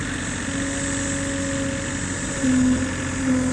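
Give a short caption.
Yanmar B32 mini excavator's diesel engine running steadily while the machine digs with its arm and bucket.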